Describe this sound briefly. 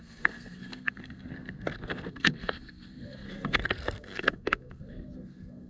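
Handling noise in an aluminum fishing boat: irregular knocks, clicks and scrapes against the hull.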